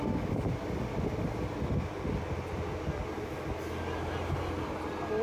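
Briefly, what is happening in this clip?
Riding aboard a tour bus: engine drone and road noise.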